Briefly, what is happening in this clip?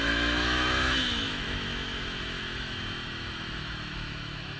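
Honda CB500F's parallel-twin engine revving and pulling through the gears as the motorcycle accelerates.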